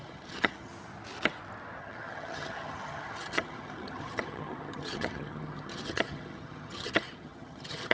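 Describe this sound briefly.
Knife shredding white cabbage on a plastic cutting board.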